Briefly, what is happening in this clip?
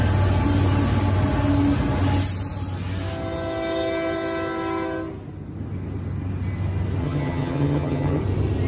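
Union Pacific diesel freight locomotives running past loudly, sounding their multi-note horn.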